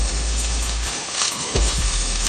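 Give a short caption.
Chopped red onion and garlic sizzling in hot oil in a stainless steel pot, stirred with a wooden spoon.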